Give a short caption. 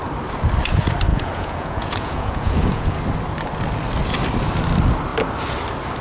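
Wind buffeting the microphone in repeated gusts, with the squeak and tick of a squeegee's rubber blade being drawn across window glass.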